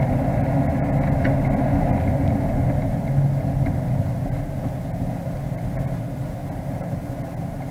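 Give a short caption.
Off-road vehicle's engine running at low speed on a rough dirt track, heard from inside the cabin, with a steady drone and a few light knocks from the body.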